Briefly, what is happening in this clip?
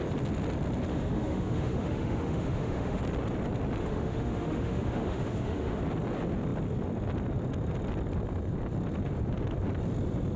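Honda Megapro single-cylinder four-stroke engine in a Yamaha Mio scooter, heard from the rider's seat while riding, mixed with rushing wind and road noise.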